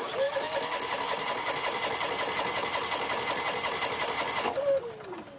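Honda EU6500is inverter generator's engine being cranked by its starter for about four and a half seconds with a fast, even pulsing. The pitch rises as it spins up and falls as it winds down, and the engine does not catch: the generator has broken down.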